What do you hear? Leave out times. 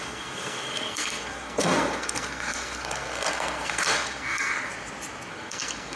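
Protective paper and blue adhesive tape being peeled and pulled off a copier's plastic imaging (drum) unit: irregular crackles, short tearing rasps and sharp clicks of the plastic housing being handled.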